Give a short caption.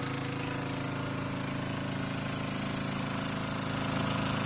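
A small boat's engine running steadily under way, with water rushing along the hull.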